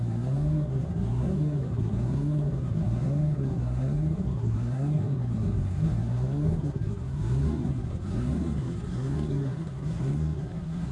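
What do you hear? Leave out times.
Built, turbocharged 2JZ inline-six in a Lexus SC400 running at idle. Its speed keeps rising and falling unevenly.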